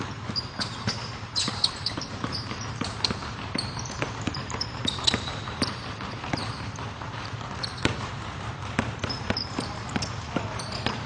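A basketball being dribbled on a hardwood gym floor: a run of quick, uneven bounces. Now and then there is a short high squeak of sneakers on the court.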